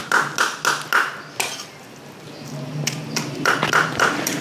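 Cleaver chopping raw pork on a round wooden cutting board: quick, even chops about four a second, a pause of about two seconds in the middle, then a few more chops.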